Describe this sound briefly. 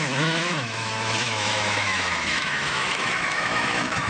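Suzuki RM250 single-cylinder two-stroke motocross engine revving hard under acceleration, its pitch climbing and falling again and again with throttle and gear changes.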